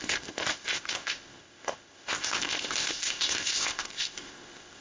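Thin clear plastic photocard sleeves crinkling as they are handled: a spell of crackles, a short pause, then a denser spell of crinkling about two seconds in.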